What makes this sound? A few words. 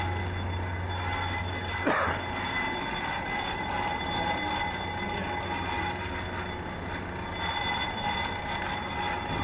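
departure bell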